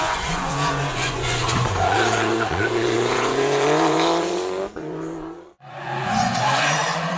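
Rally car engine revving hard, its pitch climbing and dropping as it works through the gears. The sound cuts out abruptly just before five and a half seconds in, then comes back with the engine running again.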